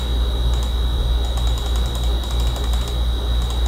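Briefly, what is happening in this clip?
Steady low electrical hum and a thin, steady high whine from the recording setup, with faint patches of rapid ticking from computer use at the desk.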